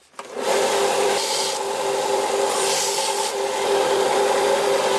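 Narrow bench belt sander switched on, its motor starting and running steadily with a constant hum. A turned wooden piece is pressed against the moving abrasive belt twice, each time a rasping hiss over the motor.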